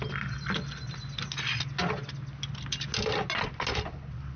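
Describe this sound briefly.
Steel clamps being loosened and lifted off a cast iron skillet on a steel welding table: scattered metallic clicks, rattles and clanks.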